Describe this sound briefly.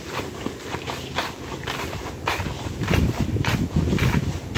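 A horse walking through dry fallen leaves.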